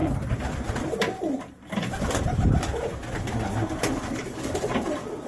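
Viennese domestic pigeons cooing in a small loft, in low, short calls, with a few short clicks among them. The cocks are cooing and squabbling because two males have just been let in with the others.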